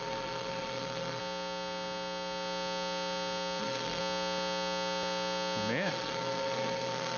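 Steady electrical mains hum with a buzzy stack of overtones, loud and unchanging. About five and a half seconds in, a brief rising voice sound.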